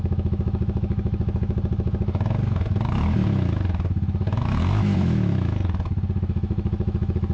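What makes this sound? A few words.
UTV engine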